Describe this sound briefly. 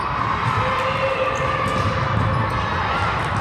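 Volleyballs being struck and bouncing on a hardwood gym floor, with players' chatter echoing in a large hall.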